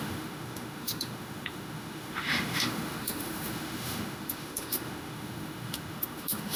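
Wooden popsicle sticks clicking and scraping against each other as they are bent and woven together under tension: faint, scattered clicks with a short rustle around the middle and two sharper clicks near the end.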